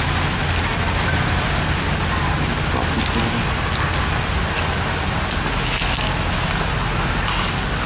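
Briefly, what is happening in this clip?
Insects droning outdoors: a steady, continuous high-pitched tone over a low background rumble.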